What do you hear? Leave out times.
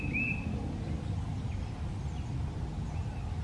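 Tufted titmouse singing.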